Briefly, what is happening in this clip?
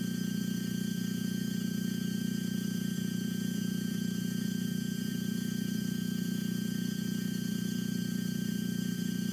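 A steady low electrical hum with faint hiss, unchanging throughout and with no room sounds on top: the noise of the audio line while the microphone is switched off.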